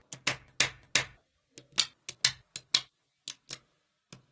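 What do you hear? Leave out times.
Small magnetic balls snapping onto one another in sharp clicks, sometimes single and sometimes in quick runs, with a few denser stretches of rattling as balls are handled in a group.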